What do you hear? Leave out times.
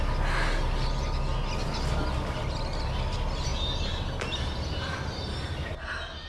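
Outdoor ambience with a steady low rumble that fades away.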